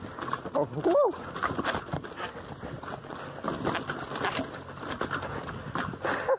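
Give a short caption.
Lowered bicycle rattling and knocking as it is ridden fast over a rough, rooty dirt trail, its underside repeatedly striking the ground, with tyre noise throughout.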